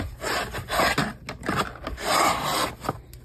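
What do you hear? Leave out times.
Cardboard box and plastic wrapping being opened and handled while a hinged glass aquarium lid is unpacked: irregular tearing, rubbing and scraping of cardboard and plastic, with scattered sharp clicks.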